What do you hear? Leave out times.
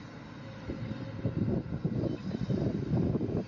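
Sany hydraulic excavator working.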